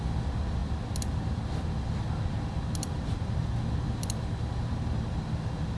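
Three faint computer-mouse clicks, the second a quick double, over a steady low hum.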